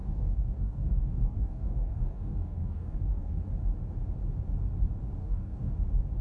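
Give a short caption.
Steady low road and tyre rumble inside the cabin of a Tesla Model S 85D electric car cruising at about 45 to 50 mph, with a few faint clicks.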